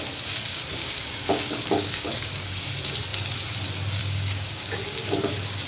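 Grated-potato pancakes shallow-frying in oil in a pan on their second side: a faint, steady sizzle with fine crackling. A few light taps of the metal spatula against the pan come about a third of the way in and again near the end.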